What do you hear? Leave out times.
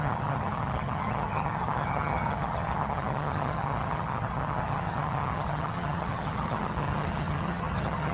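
A horse walking on grass, its hooves landing in soft, uneven steps, over a steady outdoor background rush.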